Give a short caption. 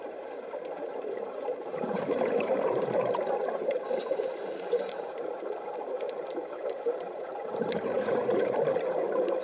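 Scuba diver's breathing heard through an underwater camera.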